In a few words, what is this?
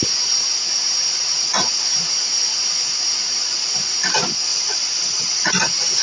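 spoon in pot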